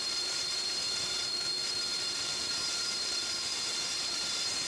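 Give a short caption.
AV-8B Harrier's Pegasus turbofan running on deck: a loud, steady turbine whine with several high whistling tones over a rushing hiss.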